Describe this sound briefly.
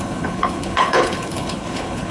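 Kitchen utensils knocking on metal cookware: a wooden spatula tapping and scraping a stainless saucepan of tomato sauce as it is stirred. A few separate sharp clicks.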